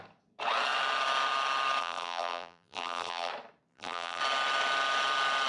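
Small electric drive motor and gearbox of a 1:12 toy RC car spinning its rear wheels in the air. It gives two whining bursts of about two seconds each with a shorter blip between, and each burst falls in pitch as the wheels coast down.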